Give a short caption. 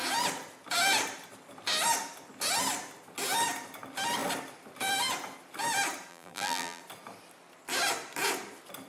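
Thin jute string rasping and rubbing as four strands are drawn taut from a tensioner and wound onto a paper-wrapped cylinder firework shell turned by hand on steel rollers.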